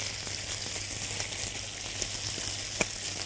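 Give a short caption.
Thin slices of pork belly sizzling in hot olive oil in a frying pan, a steady hiss. A few light clicks of a metal spatula against the pan as the slices are turned.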